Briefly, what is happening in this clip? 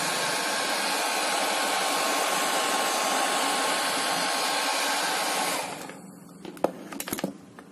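Small hair dryer with a metal nozzle blowing steadily onto a phone screen to soften the display adhesive, with a faint steady whine.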